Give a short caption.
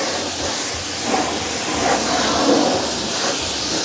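Pressure-washer jet rinsing a pickup truck's tire and wheel: a steady hiss of high-pressure water striking the rubber and rim and splashing off, washing away loose dirt.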